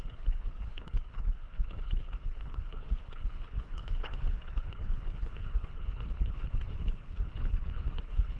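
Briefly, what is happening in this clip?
Wind buffeting the microphone: a steady, fluttering low rumble with a faint hiss and a few isolated clicks.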